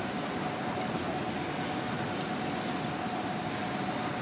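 Railway station platform ambience: a steady hum and rumble with a constant mid-pitched whine, the running equipment of a mainline station with trains standing at the platforms.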